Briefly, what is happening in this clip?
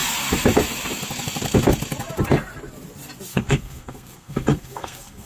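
A power tool whirring and spinning down.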